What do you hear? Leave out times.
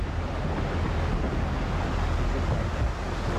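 Steady wind rumbling on the microphone on the deck of a moving boat, over the rush of water along the hull through ice-strewn sea.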